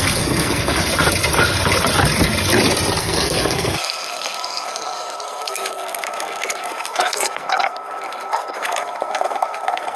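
Engine coolant pouring from a disconnected bottom radiator hose and splashing into a catch tray as the cooling system drains. About three and a half seconds in it drops to a quieter stretch of scattered drips and sharp ticks.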